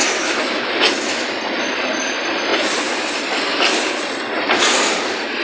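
Freight train of boxcars rolling slowly past: steady noise of steel wheels on the rails, with a sharp clack at the rail joints about once a second and a brief high wheel squeal about halfway through.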